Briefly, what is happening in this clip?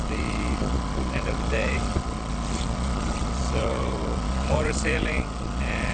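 A sailboat's motor runs steadily under way with a low drone, while a man talks over it.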